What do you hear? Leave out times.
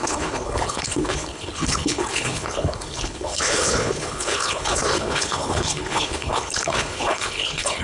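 Close-miked eating: chewing and biting of rice with soya chaap curry and raw salad eaten by hand, heard as an irregular run of small crunches and clicks, with a few louder crunches.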